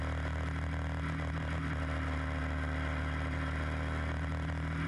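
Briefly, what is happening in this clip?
Quarter midget race car's small engine, heard from on board, running hard and steady with its pitch holding nearly level through the laps.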